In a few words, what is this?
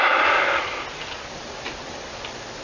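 sigh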